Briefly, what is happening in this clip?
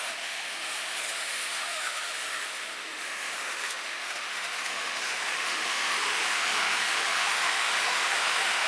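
HO-scale model train running on the track.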